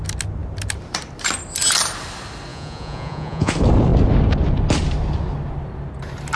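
Gunshots: several sharp reports spaced a second or more apart, over a low rumble.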